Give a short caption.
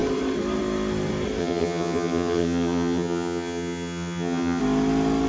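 2016 Aprilia RSV4 RR's V4 engine heard from the rider's seat at speed.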